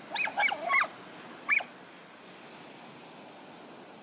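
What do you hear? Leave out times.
Dogs yipping and barking excitedly as they dig in sand: short clusters of quick, high yelps, five bursts in all, with surf washing steadily underneath.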